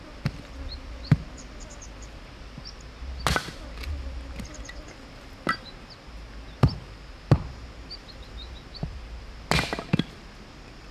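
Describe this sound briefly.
Hatchet blade chopping and splitting fresh bamboo shoots on the ground: about a dozen sharp, separate chops at irregular intervals. A steady high insect drone runs underneath.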